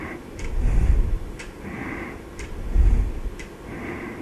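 Sharp ticks, evenly spaced about once a second. A low thump with a soft rustle comes roughly every two seconds and is louder than the ticks.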